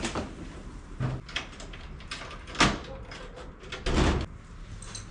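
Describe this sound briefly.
Several sharp knocks and clicks as a suitcase and bag are brought out through a door and set down on tiles.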